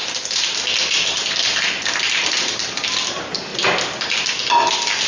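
Hot oil sputtering and crackling in a tempering as curry leaves and a dried red chilli fry in it, a dense run of fine pops over a steady hiss.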